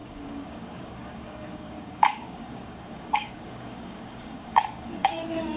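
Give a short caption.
Wooden balls set one by one into the holes of a wooden pound-a-ball toy, four sharp clicks.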